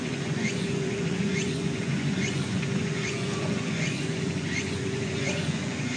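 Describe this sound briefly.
Outdoor background: a steady low hum and rumble.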